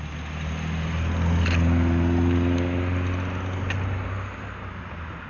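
A motor vehicle's engine passing close by, its hum growing to its loudest about two seconds in and then fading away, the pitch dropping slightly as it goes.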